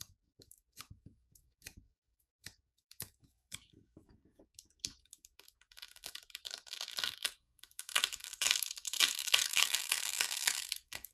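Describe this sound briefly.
Scattered small clicks from handling the phone.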